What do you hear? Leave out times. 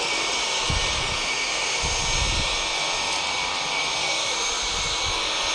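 Cecotec Conga Rockstar 1500 cordless stick vacuum, with its brushless motor on medium power and the motorized floor brush fitted, running while it picks up spilled salt, ground coffee and muesli: a steady high whine over an airy rush.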